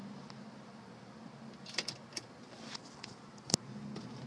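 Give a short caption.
Scattered sharp plastic clicks and knocks of a Porsche Cayenne S's interior trim being handled, its centre console drawers and storage compartments opened and shut, over a low steady hum.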